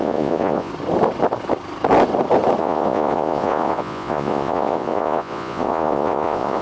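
Wind buffeting the microphone of a moving motorcycle, rising and falling in gusts, with the bike's running noise underneath.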